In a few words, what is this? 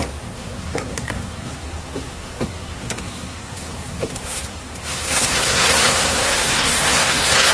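tarp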